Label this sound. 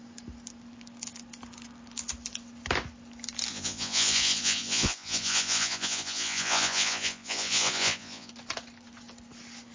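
cellophane wrapper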